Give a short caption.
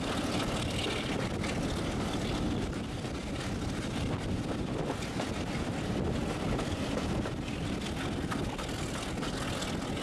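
Diesel locomotive running under power, a loud, steady engine noise with wind on the microphone.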